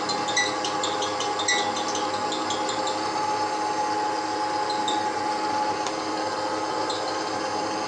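Kenwood kMix stand mixer running steadily, its motor giving a level hum as the beater whips butter in the stainless steel bowl. A few light metallic clinks come in the first two seconds.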